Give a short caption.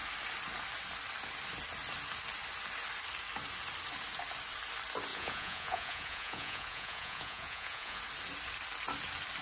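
Chopped vegetables sizzling in hot oil in a non-stick pan, a steady sizzle, while a wooden spoon stirs them, adding faint scattered scrapes and ticks.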